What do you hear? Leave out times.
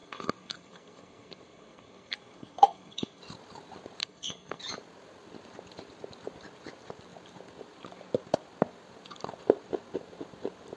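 Biting and crunching through pieces of small clay pots and saucers, with chewing between bites: irregular sharp crunches.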